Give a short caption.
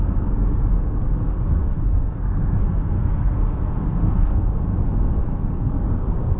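Steady engine and tyre noise of a car driving, heard from inside the cabin: a constant low rumble with a faint hum.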